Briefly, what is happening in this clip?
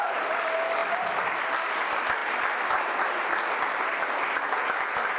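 Audience applauding steadily.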